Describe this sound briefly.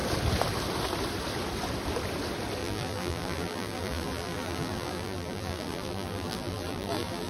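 The fast, turbulent Ganges (Ganga) river rushing and churning past in a steady, loud wash of water noise. Wind buffets the microphone in irregular gusts.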